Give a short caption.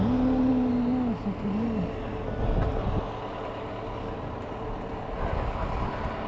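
Wind on the microphone and road noise while riding a bicycle along a paved road with traffic about.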